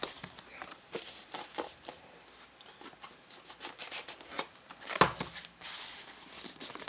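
Cardboard product box being handled and worked open: scattered light scrapes, taps and rubbing of hands on card, with one louder knock about four and a half seconds in. The box is a tight fit.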